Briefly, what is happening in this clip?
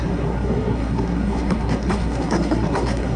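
Plastic squeeze bottle of yellow acrylic paint being squeezed and worked against a canvas, giving irregular small clicks and scratches. The bottle is almost empty of paint.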